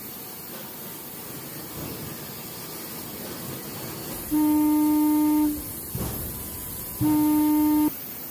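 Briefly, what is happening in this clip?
Sawmill machinery running with a steady, noisy din.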